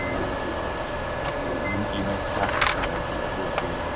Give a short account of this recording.
The Academy of Design is a private tertiary institution offering bachelor degree awards in graphic design, fashion, advertising, photo-media, and visual arts. Consequently, it's an institution in which the 'visual' is most definitely privileged. The Academy is where I lecture in visual culture studies and art history, but I am also passionate about phonography. This year, World Listening Day was an opportunity for me to pay respects to the Academy's soundscape.